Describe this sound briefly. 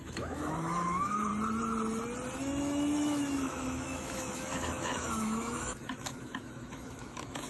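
Spindle milkshake mixer running, its spindle churning ice cream in a steel cup, with scattered sharp knocks.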